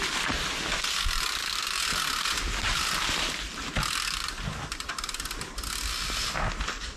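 Mountain bike's rear freewheel hub buzzing with rapid ratchet clicks as the bike coasts, mixed with tyres rustling through dry leaf litter. In the second half the buzz thins into fainter separate fast ticks.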